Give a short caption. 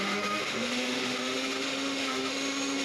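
Electric mixer grinder with a stainless steel jar grinding a thick soaked-dal batter.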